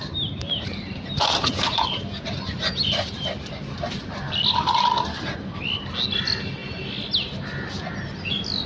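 Small birds chirping now and then in short high notes, with a single sharp click about one and a half seconds in.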